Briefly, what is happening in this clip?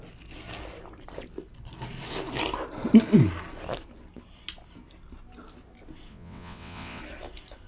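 Wet biting, slurping and chewing of watermelon flesh eaten face-down from the slice without hands, heard as a string of short noisy bursts and clicks.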